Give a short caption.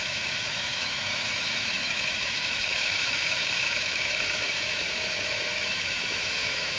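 Steady hiss of many motorcycles running around the bike in a slow-moving group ride, with no single engine standing out.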